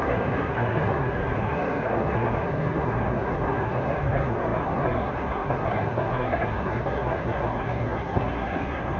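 Freight train of tank wagons and covered hopper wagons rolling along the track: a steady, even noise of wheels on rail.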